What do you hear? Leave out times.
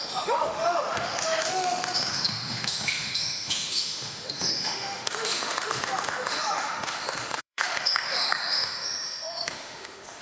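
Basketball game play on a hardwood gym court: the ball bouncing, sneakers squeaking and players calling out, all echoing in a large hall.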